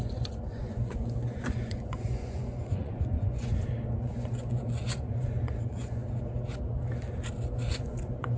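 Light handling noise from a knife and split wood being picked up and looked over: scattered small clicks and scrapes over a steady low rumble.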